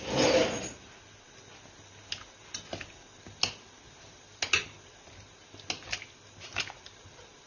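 A cauliflower floret drops into a stainless steel pot of water, then a metal fork clicks sharply against the pot, about ten irregular clinks, as it pushes the florets down.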